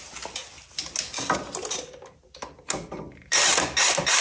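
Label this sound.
ratchet wrench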